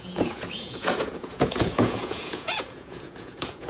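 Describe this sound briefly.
Cardboard toy box and its plastic packaging being handled and opened: irregular rustling, scraping and clicking.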